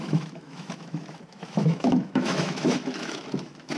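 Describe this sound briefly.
Gloved hands rummaging through a cluttered cabinet shelf: plastic bags and papers rustling and crinkling in irregular bursts, with a few knocks of items being shifted.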